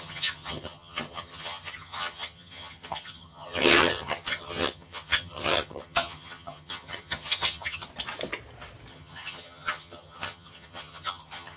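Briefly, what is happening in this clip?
A person chewing and crunching kimchi and sipping sundaeguk broth from a spoon: a dense, irregular run of crisp crunches and wet mouth sounds.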